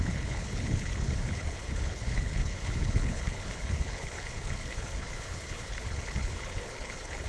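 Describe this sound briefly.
Steady splashing hiss of a pond fountain aerator's spray.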